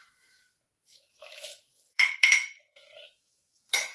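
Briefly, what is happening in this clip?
A utensil clinking and knocking against a large glass jar while stirring and pushing lilac flowers down into syrup, in irregular single strikes with short quiet gaps between.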